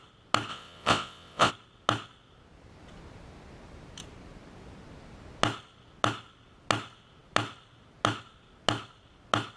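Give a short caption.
Glock 17 9mm pistol firing Federal 115-grain aluminum-case ammunition in three strings of ten shots, separated by pauses for slide-lock reloads.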